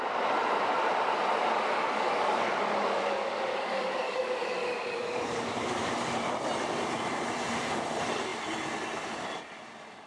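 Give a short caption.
Electric trains.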